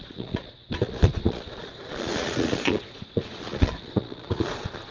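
Clear plastic bag crinkling and rustling as it is worked off a subwoofer pole, with scattered crackles and a few light knocks.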